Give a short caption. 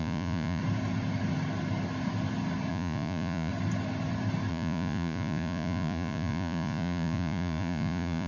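Steady machine hum of a running kitchen appliance motor or fan, holding one low even tone.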